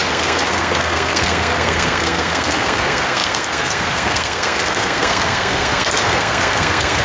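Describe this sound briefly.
Steady rain falling, a constant hiss of drops with scattered sharper ticks of single drops landing close by.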